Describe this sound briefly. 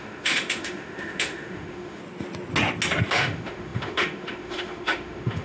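Plastic front panel of a split air conditioner's indoor unit being handled, giving scattered light clicks and knocks of plastic.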